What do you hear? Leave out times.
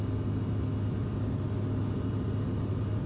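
Steady cabin drone of a CRJ-700 in flight, heard from a window seat near its rear-mounted GE CF34 turbofans: a deep hum with several faint, steady whining tones above it.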